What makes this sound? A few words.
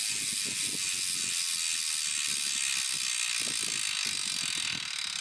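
bicycle freehub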